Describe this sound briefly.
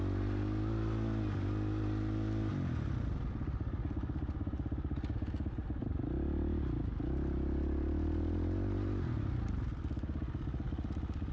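KTM 350 XC-F dirt bike's four-stroke single-cylinder engine running under a constantly changing throttle, its pitch rising and falling again and again.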